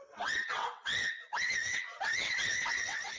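High-pitched screaming: four shrill shrieks that each slide up at the start, the last one held longest, then a short sharp click near the end.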